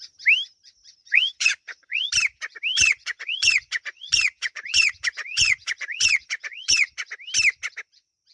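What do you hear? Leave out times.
Grey francolin calling.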